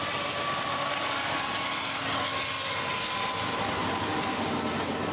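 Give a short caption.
Diesel locomotives of a CN freight train, a GE unit and an EMD SD60F, working as they pass, with a steady high engine whine.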